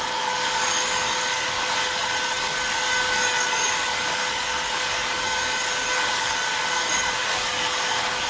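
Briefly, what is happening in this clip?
Bob's CNC E3 desktop CNC router carving stars into a painted wooden board: the router spindle runs with a steady high whine over the hiss of the bit cutting wood, its pitch dipping slightly a couple of times.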